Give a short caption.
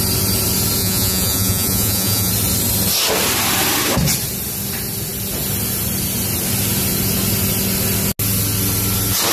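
Carpet extractor's vacuum sucking flood water out of wet carpet through a flat plate extraction tool and hose: a steady hissing rush over a low motor hum.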